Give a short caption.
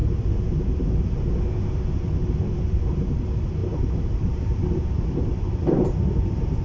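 Steady low rumble of a regional train running at speed, heard from inside the passenger carriage.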